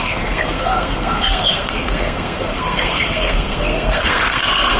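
Birds chirping and calling, with short rising and falling calls throughout and a busier burst of high twittering about four seconds in.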